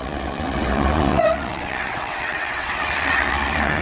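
SNCF Infra BB 22200-class electric locomotive with a short rake of inspection coaches passing close by, the rush and rumble of wheels on rails building up as it goes past. A brief sharp tone sounds about a second in.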